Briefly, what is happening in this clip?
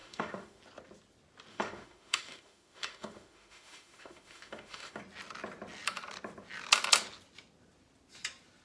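Screws driven by hand with a screwdriver into the hardwood elm of a clamped table frame, and the frame and bar clamps handled: a string of irregular clicks, knocks and creaks of metal and wood.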